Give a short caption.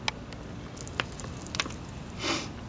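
An aluminium soda can handled and drunk from.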